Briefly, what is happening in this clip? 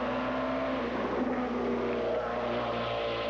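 Formula 2 open-wheel race car engine at racing revs.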